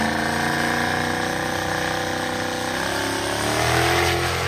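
Diesel pickup drag truck's engine held at high revs during a burnout, the tyres spinning. About three seconds in the engine pitch climbs as the truck moves off, then the sound begins to fade.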